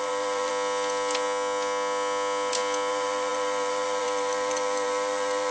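A steady, even-pitched mechanical hum that does not change. A few faint clicks come as a compression gauge's hose fitting is handled and screwed into a spark-plug hole.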